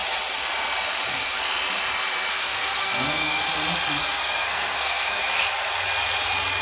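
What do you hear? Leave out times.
Electric hair clipper running steadily while cutting hair, with a few faint clicks as it touches the comb.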